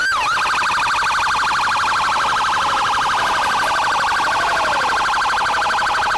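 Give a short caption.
Several fire-truck sirens sounding at once, close and very loud.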